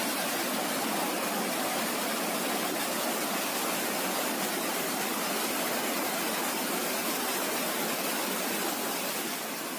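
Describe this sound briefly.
Waterfall rushing.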